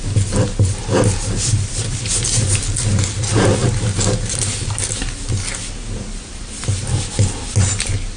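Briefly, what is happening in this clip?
Freshly activated glue slime being stirred and folded with a plastic spoon in a ceramic bowl: a steady stream of irregular sticky clicks and small wet pops.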